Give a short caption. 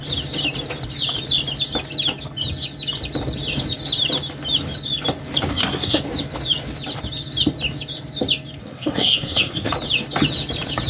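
A brood of young chickens peeping.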